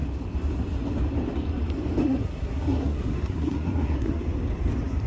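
201 series electric train running along the track, heard from inside its driver's cab: a steady low rumble of wheels and running gear, with a few faint ticks.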